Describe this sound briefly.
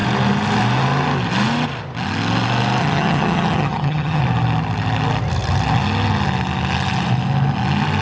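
Demolition derby cars' engines revving hard, pitch repeatedly climbing and dropping, as the two modified full-size cars push against each other locked bumper to bumper.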